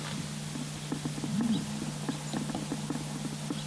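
Light, scattered crunches and rustles of footsteps through dry grass and brush, a few a second, over a faint steady low hum.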